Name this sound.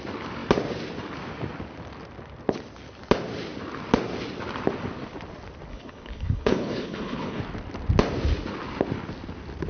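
firework cake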